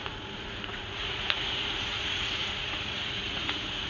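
Crushed malt pouring from a bag into the mash basket of water, a steady hiss of falling grain starting about a second in, with a few light ticks: doughing in for the mash.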